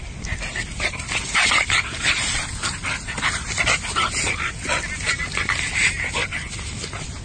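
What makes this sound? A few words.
dog panting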